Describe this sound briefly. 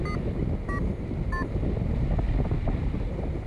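Loud wind buffeting the microphone in paraglider flight, over a paragliding variometer's string of short climb beeps whose pitch shifts a little from beep to beep, signalling lift while thermalling.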